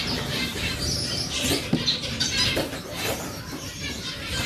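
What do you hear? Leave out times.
Gouldian finches inside a plastic shipping box giving many short, high chirps, with a few light knocks from the birds hopping and fluttering against the perches and plastic walls.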